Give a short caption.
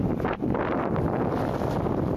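Wind buffeting the microphone and the rush of sliding over packed snow on a ski slope.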